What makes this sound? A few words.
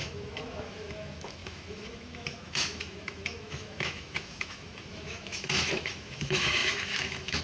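laptop cover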